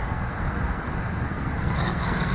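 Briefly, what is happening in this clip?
A motor running with a steady low hum that grows gradually louder.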